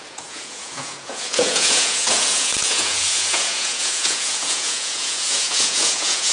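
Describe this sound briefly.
Rustling and scraping handling noise.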